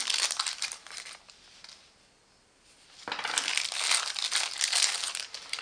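Plastic packaging crinkling as it is handled and unwrapped by hand, in two bouts with a quiet pause of about a second and a half between them.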